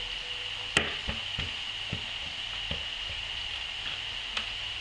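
Chopped vegetables sizzling in a frying pan with a steady hiss as more are tipped in from a plastic tub and stirred with a wooden spoon. A sharp knock about half a second in, then several lighter knocks against the pan.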